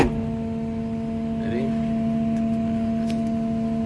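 Engine and hydraulic system of a Caterpillar material handler, heard from inside its cab: a steady hum while the elevating cab is raised. A single sharp click comes just after the start.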